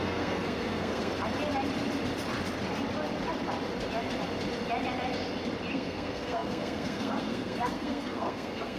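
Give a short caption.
Korail Mugunghwa-ho passenger coaches rolling along the platform, slowing to a stop.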